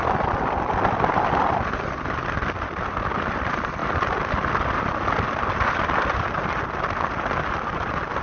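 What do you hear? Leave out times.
Wind rushing and buffeting over a phone microphone held out of a moving car's window, over the tyre and road noise of an Infiniti FX35 driving at speed; a steady, loud rush.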